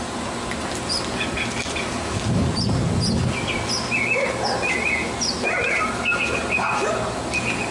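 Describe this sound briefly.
A dog barking on and off, with small birds chirping.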